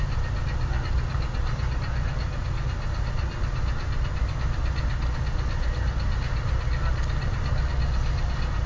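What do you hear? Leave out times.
A fishing boat's engine running steadily, a low, even throb with a fast knocking rhythm.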